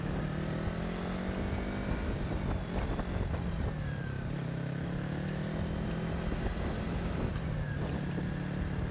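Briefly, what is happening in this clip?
Kawasaki 250 cc parallel-twin motorcycle engine running at low road speed, recorded on board with wind and road noise, its note rising and falling with the throttle.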